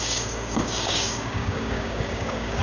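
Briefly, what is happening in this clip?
Broom sweeping water across a wet tiled floor in repeated swishes.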